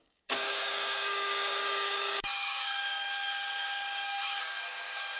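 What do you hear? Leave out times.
A few light knocks as the plate is set in the vise.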